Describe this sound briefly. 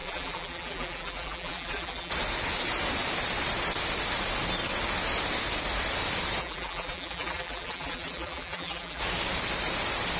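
Steady rain falling on garden foliage: an even hiss of rain on leaves, with a few louder single drops standing out.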